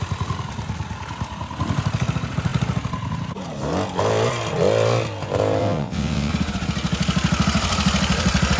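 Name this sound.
motorcycle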